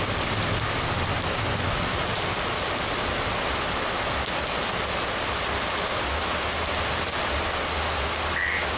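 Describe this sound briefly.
Heavy rain pouring steadily onto a flooded street and trees.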